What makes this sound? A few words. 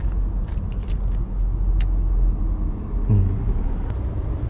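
road traffic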